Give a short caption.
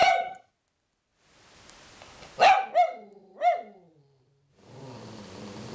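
Cavalier King Charles spaniel growling and barking: four bouts in which a low rumbling growl swells into short sharp barks, about seven barks in all, with brief silences between bouts.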